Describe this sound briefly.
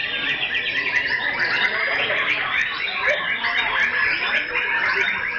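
Many caged white-rumped shamas (murai batu) singing at once: a dense, unbroken chorus of overlapping whistles and rapid trills, with many sharp ticks.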